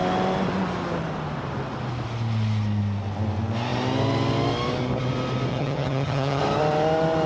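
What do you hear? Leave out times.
Onboard sound of a historic formula single-seater's engine at racing speed, its pitch climbing in long pulls and dropping sharply several times as the car brakes for corners and accelerates out again, over constant wind and road noise.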